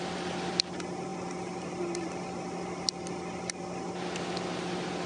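A steady low machine hum with a few short, faint clicks over it.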